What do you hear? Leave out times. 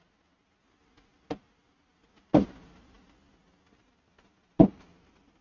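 Fingertip taps on an interactive touchscreen display, six short knocks at irregular intervals.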